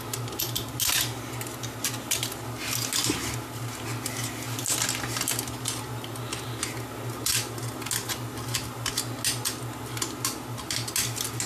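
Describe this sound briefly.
Small clicks and taps of a camcorder's plastic and metal parts and a small screwdriver being handled during disassembly.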